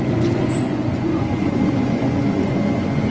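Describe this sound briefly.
Steady machine hum of running workshop machinery, with a few sharp metal clicks and taps as a truck differential pinion is handled and set into a lathe chuck.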